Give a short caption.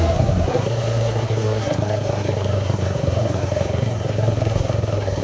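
Motorcycle engine running at low speed.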